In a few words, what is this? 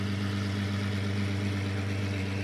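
car engine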